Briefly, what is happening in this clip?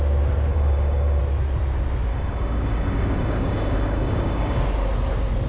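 A road vehicle's engine runs steadily under load, its note rising and falling with the revs on a mountain road.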